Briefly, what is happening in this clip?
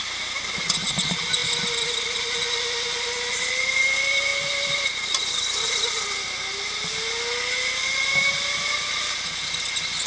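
Go-kart motor whining as it drives hard round a track.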